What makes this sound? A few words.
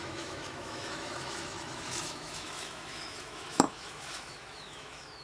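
bird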